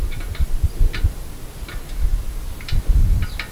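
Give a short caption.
Bicycle freewheel ticking as the bike coasts, over a low rumble of wind and road noise on the microphone.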